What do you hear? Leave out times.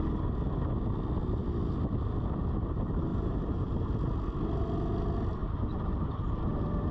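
Rental go-kart driven at speed around a track, its motor and the rush of air making a loud, steady rumble.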